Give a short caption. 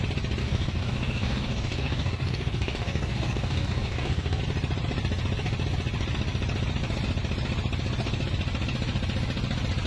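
Motor boat's engine running steadily under way, a low even drone with a rapid pulse, over a hiss of wind and water rushing past the hull.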